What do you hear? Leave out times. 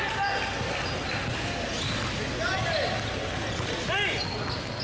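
Basketball game sound in a large gym: a ball bouncing on the hardwood floor again and again, with players' and onlookers' voices calling out in the echoing hall.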